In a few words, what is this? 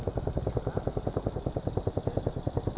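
vehicle engine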